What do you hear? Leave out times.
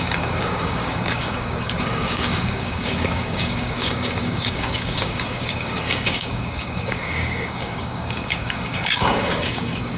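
Sharp metal clicks and clinks of a socket ratchet and bolts as the stator cover is bolted onto a Suzuki GSX-R 600 engine, in scattered clusters.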